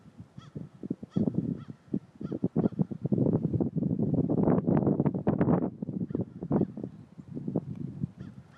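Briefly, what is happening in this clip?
A flock of birds calling loudly and repeatedly.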